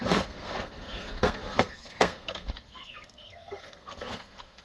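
Birds chirping in short, quick falling calls, repeated several times, with a few sharp knocks and taps in the first couple of seconds.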